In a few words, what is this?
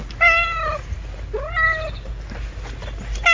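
cat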